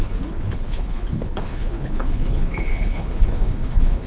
amsterdam, paradiso, stairway
inside the concert club paradiso, walking up the wooden stairs to an upper floor performance at the performance night I like to watch too Julidans 2010
international city scapes - social ambiences and topographic field recordings